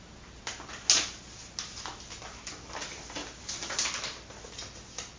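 Hands rummaging in a cardboard lens box and lifting out the paper contents: a run of rustles, scrapes and light knocks starting about half a second in, the sharpest a moment later.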